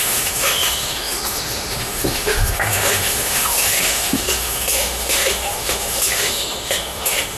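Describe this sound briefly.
Washed cashews frying and sizzling in a metal kadai, with a metal spatula scraping and clicking against the pan as they are stirred.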